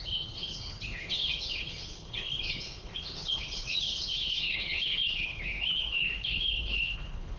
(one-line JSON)
{"title": "Planina Razor, Tolmin, Slovenia - Birds in forest", "date": "2022-06-25 10:04:00", "description": "Birds in forest.\nlom Uši Pro, MixPreII", "latitude": "46.24", "longitude": "13.77", "altitude": "1275", "timezone": "Europe/Ljubljana"}